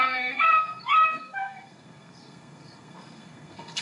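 A dog barking: about four short, high-pitched barks in quick succession in the first second and a half, then a lull.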